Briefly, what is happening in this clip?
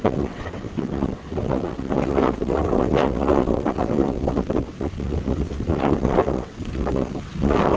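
Wind buffeting the phone's microphone in gusts, a rumbling noise that swells and dips.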